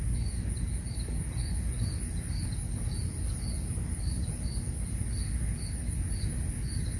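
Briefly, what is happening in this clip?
Background insects chirping.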